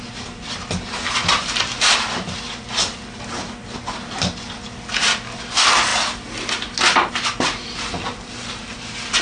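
Scattered knocks, taps and rubbing from hands handling a treadle grinder's sandstone wheel, its wooden frame and fittings, at irregular intervals.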